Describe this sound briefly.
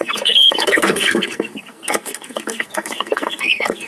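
Australorp hens clucking with short repeated calls while pecking at chicken feed in a plastic feeder, the beaks making a quick, irregular run of clicks on the feed and pan.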